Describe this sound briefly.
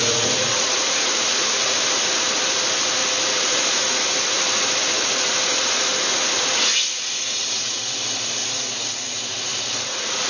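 TW90 2x72-inch belt grinder running with a loud, steady belt hiss.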